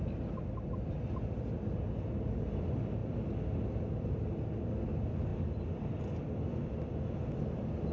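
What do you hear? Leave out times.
Steady engine and tyre noise of a tour bus cruising on an expressway, heard inside the passenger cabin.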